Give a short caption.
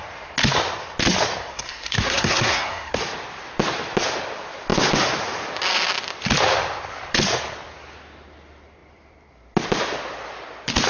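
Aerial fireworks display heard from the firing position: shells launching from their mortars and bursting overhead in a rapid series of sharp bangs, each trailing off. The bangs come in clusters.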